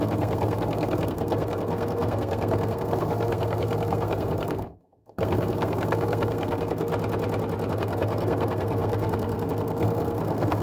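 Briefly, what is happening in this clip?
Baby Lock Soprano sewing machine stitching free-motion at a steady, fast speed, feed dogs lowered and a free-motion foot on. It runs in four long stretches, stopping briefly between them.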